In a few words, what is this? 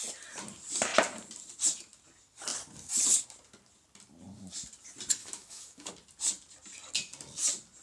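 dog and cockatoo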